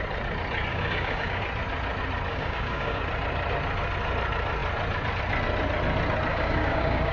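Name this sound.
tractor engine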